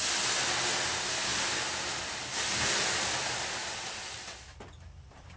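Water thrown onto the hot stones of a Finnish sauna stove, hissing into steam (löyly) in two surges, each fading over about two seconds.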